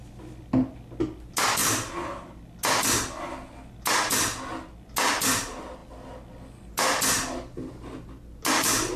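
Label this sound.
nail gun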